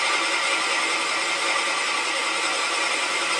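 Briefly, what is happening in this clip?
Serdi valve-seat machine running with a fast pulsing.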